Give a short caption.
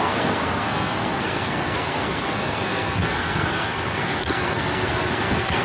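City street traffic noise: a steady background of vehicles, swelling several times as cars pass.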